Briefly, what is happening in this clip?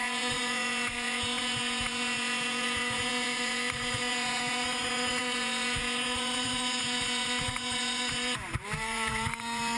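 Turbocharged Arctic Cat M1000 snowmobile's two-stroke engine under load in deep powder.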